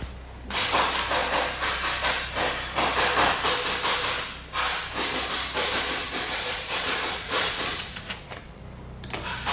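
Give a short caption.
Scissors snipping through the top of a stiff woven plastic sack, a rapid run of sharp snips and crackles. The sack rustles and crackles as it is handled, in two main stretches with a pause between.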